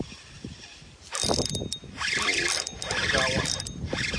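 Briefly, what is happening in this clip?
Spinning reel being cranked, its mechanism clicking and rattling.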